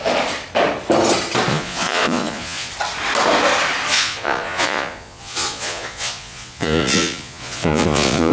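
Irregular clunks, clanks and knocks of bare engine blocks, aluminium vehicle-scale pads and the scales' hard carrying case being moved and handled.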